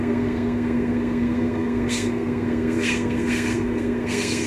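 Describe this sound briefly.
Steady low hum of a jacuzzi's pump motor running, with two spells of fabric rustling as laundry is pulled off the line.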